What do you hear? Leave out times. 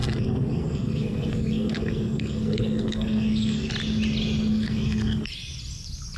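Birds calling again and again over a quiet river.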